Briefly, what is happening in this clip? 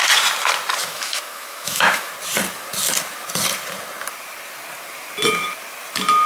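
Kitchen knife chopping quickly on a wooden cutting board: two runs of rapid, even strokes with a short break between.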